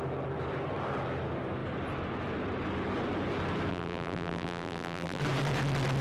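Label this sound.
aircraft engine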